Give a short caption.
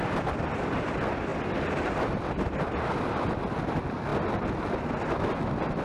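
Wind rushing hard over the microphone of a motorcycle camera at riding speed, a steady roar with the motorcycle's engine and road noise underneath.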